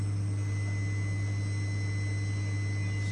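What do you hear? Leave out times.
Tormach PCNC 1100 CNC mill running an engine-turning program, an abrasive stick working an aluminium plate under splashing flood coolant.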